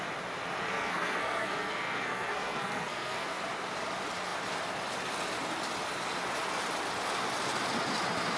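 Steady street traffic noise: a continuous wash of passing vehicles, a little louder from about a second in.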